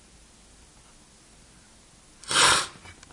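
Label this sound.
computer mouse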